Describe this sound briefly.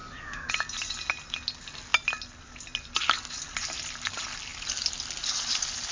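Murrel fish frying in hot oil in a pan.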